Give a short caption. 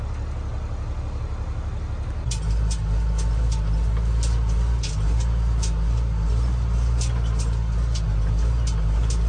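Vehicle engine and road noise heard from inside the cab.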